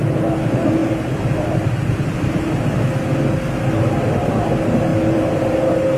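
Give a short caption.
A steady rushing noise with two faint steady hum tones, heard through muffled, band-limited old broadcast audio.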